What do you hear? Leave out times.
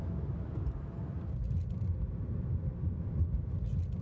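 Road noise inside a car at highway speed: a steady low rumble from the tyres on rough, patched asphalt, with a few brief clatters.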